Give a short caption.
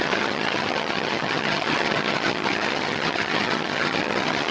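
Heavy rain falling steadily: a dense, even hiss made up of countless small drop impacts.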